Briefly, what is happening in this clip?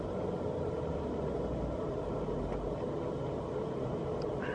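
A steady low rumble throughout.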